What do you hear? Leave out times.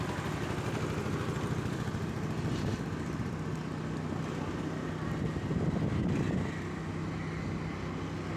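Motorcycle engine running steadily as the bike rides along.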